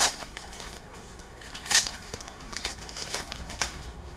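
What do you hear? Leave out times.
Gold foil sachet of FIFA 365 trading cards being torn open and crinkled.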